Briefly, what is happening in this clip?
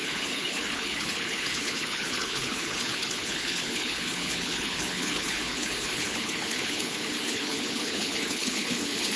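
N gauge model trains running on layout track: a steady, even rushing rattle of small wheels on the rails.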